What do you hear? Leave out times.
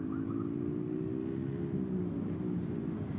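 Street traffic of motorcycles and cars, engines running steadily.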